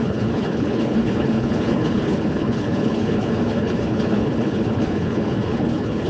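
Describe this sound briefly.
Steady drone of a car ferry under way: engine and machinery hum with a rushing wind noise over the open bow deck, unchanging throughout.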